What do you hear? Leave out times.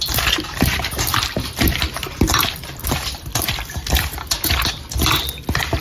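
Raw chicken pieces being mixed and kneaded by hand with a wet marinade in a steel bowl: a continuous run of irregular wet squelches and clicks, with bangles on the wrist knocking against the bowl.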